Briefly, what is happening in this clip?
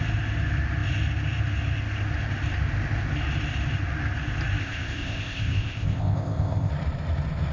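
Piper Super Cub's engine and propeller running steadily, picked up by cameras mounted outside the airplane.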